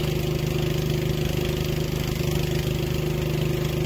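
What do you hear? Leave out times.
Small engine of a towable boom lift running steadily at idle, an even, unchanging hum.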